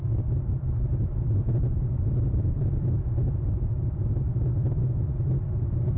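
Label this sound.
rumble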